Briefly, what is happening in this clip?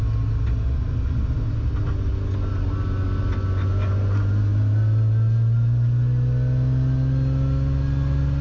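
BMW Compact M3 rally car's engine pulling hard under acceleration, heard from inside the car.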